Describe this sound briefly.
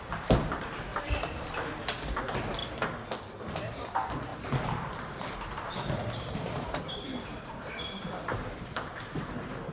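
Table tennis balls clicking off bats and tables in irregular rallies from several tables at once, over a background murmur of voices.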